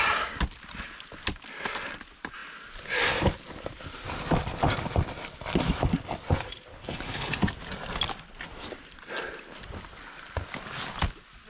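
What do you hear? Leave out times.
Ice tools and crampon points striking ice: a run of sharp, irregular knocks, some close together and some spaced out.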